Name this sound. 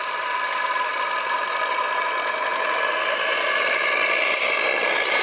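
steam boat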